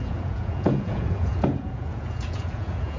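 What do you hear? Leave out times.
Honda NC700X's parallel-twin engine idling steadily.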